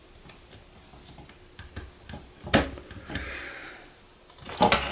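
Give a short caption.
Small sharp clicks of a crimp-on spade connector being pushed onto a switch terminal and wires being handled in a metal control box.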